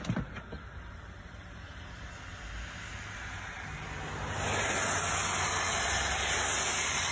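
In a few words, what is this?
car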